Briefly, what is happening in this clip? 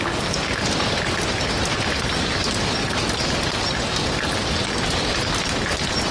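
Light rain falling on a stone wall and leaves: a faint, steady hiss with many scattered drip ticks.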